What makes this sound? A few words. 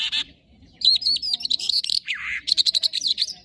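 songbird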